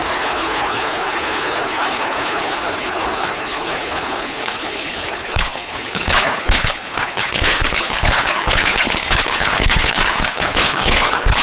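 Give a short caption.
A fountain firework gushes with a steady hiss.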